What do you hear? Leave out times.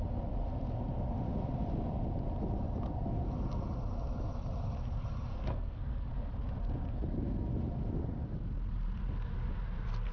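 A gravel bike being ridden: a steady rumble of tyres rolling on the path with wind rushing past.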